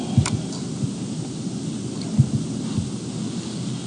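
Steady low background rumble of the room and microphone, with a couple of soft thumps and a sharp click about half a second in.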